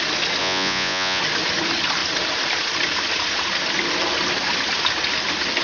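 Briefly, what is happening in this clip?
Steady running water, a constant trickling flow.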